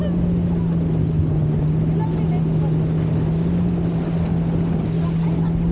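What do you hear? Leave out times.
The towing motorboat's engine drones steadily, its pitch shifting slightly up and down a few times, over the rush of water and wind on the microphone.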